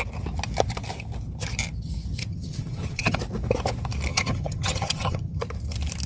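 Hands handling a clear plastic packaging cube and paper inserts: soft rustling and crinkling with scattered light clicks and taps, over a low steady hum.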